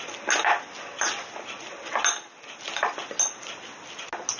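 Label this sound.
cutlery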